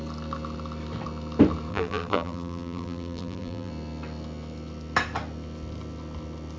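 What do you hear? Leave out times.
Kitchen work.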